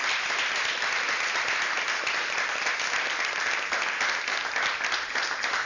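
A group of people applauding, a steady sustained round of hand clapping.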